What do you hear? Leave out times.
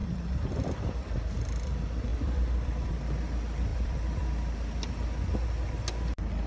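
Small fishing boat's engine running steadily at trolling speed.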